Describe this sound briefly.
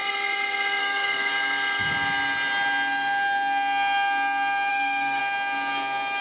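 A CNC wood router's 1.5 kW spindle runs at speed with a steady whine of several tones while a 6 mm two-flute end mill cuts the workpiece out of solid beech along vectors.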